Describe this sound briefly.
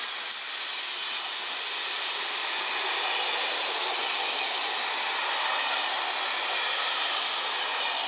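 Two freight trains passing close at speed.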